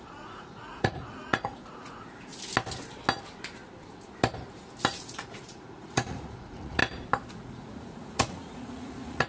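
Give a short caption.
Heavy cleaver chopping goat meat and bone on a wooden log chopping block.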